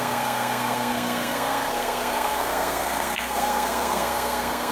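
A steady mechanical hum, like room machinery running, with one sharp click about three seconds in.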